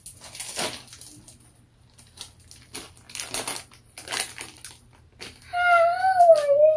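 A crinkly plastic treat bag rustling and crackling in short bursts as it is handled and opened. Near the end a child sings one long wavering note.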